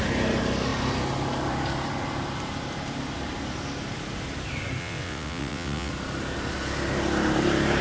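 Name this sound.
motor vehicle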